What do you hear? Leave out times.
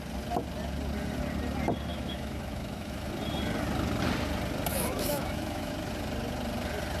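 Steady low running of an idling engine, with a few sharp knocks of a knife striking a wooden chopping board as tuna is cut into pieces, and background voices.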